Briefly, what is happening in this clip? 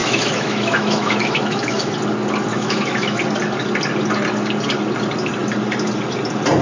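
Kitchen sink tap running, its water splashing onto a cuttlefish on a plastic cutting board as it is rinsed.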